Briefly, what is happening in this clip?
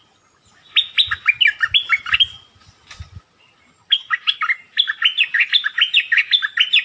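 Stripe-throated bulbul singing.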